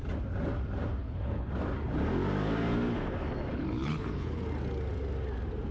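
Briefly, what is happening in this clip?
Enduro motorcycle engines running steadily.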